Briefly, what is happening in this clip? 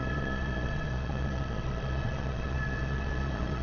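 Helicopter in flight heard from inside the cabin: a steady low rotor and engine drone with a constant high whine over it.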